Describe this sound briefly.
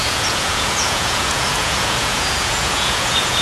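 Steady outdoor background noise with faint, scattered high bird chirps from small birds.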